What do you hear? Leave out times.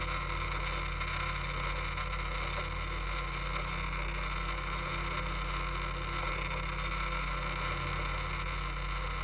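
A boat engine running at a steady speed, a constant drone that keeps the same pitch throughout.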